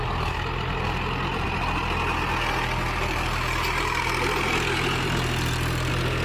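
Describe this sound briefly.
Mahindra 415 DI tractor's four-cylinder diesel engine running steadily under load as it pulls a nine-tine spring cultivator through the soil, growing slightly louder as it passes close by.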